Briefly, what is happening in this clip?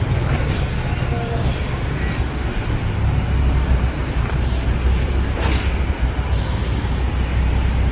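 Mitsubishi Lancer engine idling.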